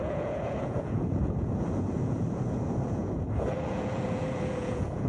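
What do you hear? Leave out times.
Steady rush of wind across a helmet-mounted camera's microphone in wingsuit freefall.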